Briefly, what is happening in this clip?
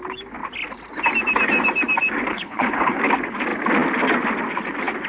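Horse-drawn wagon approaching: rapid clopping hooves and rattling wheels on a dirt road.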